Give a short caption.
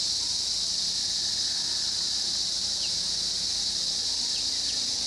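Steady, high-pitched chorus of forest insects.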